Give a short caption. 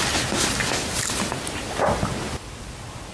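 Fingers scratching and rubbing the woven cane of a wicker basket, a dry, crackly rasp made of small clicks.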